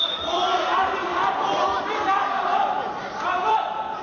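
A short, high whistle blast at the start, then a futsal ball being kicked and bouncing on the hard court, echoing in a large sports hall, with voices calling throughout.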